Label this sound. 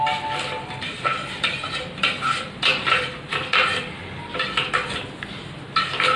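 spoon stirring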